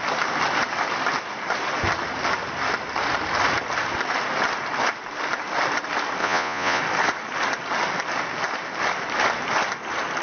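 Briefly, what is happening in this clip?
Theatre audience applauding: dense, steady clapping from a large crowd, growing somewhat louder past the midpoint as performers come forward for their bow.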